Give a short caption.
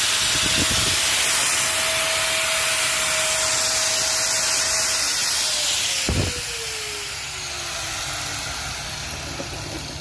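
Electric angle grinder switched on, its motor whine rising to speed and holding steady while the disc cuts a mark into a mill's grinding stone with a loud, gritty hiss.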